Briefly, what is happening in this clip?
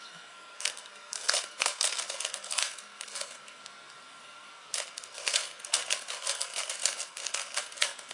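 A plastic 3x3 Rubik's cube being turned by hand.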